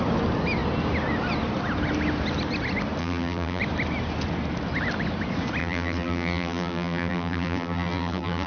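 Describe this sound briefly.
Canada goose goslings peeping: many short, high chirps, one after another, over a steady background hiss.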